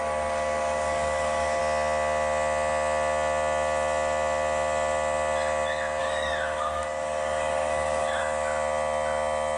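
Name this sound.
air compressor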